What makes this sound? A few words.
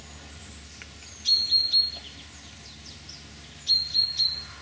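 bird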